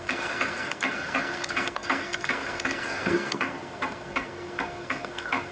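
A late-1920s Sessions Berkeley tambour mantel clock ticking steadily, its movement giving a regular run of sharp, even ticks.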